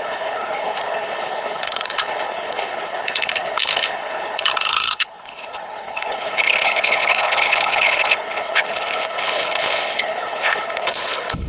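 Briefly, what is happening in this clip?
Handling noises of wooden dowels: scattered light clicks and knocks.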